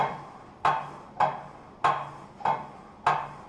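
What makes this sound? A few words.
leg press machine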